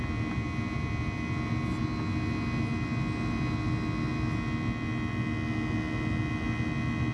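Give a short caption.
Cabin noise of a Boeing 737-800 climbing out just after takeoff: its CFM56-7B turbofan engines running at high power, a loud, steady rushing noise with several steady humming tones over it.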